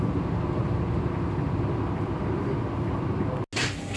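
Electric regional train running at speed, heard from inside the passenger car: a steady rolling rumble with a low hum. It cuts off suddenly near the end, where quieter station sound takes over.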